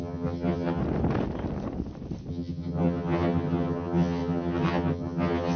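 Wind buffeting the microphone, with a large herd of goats browsing through dry brush around it.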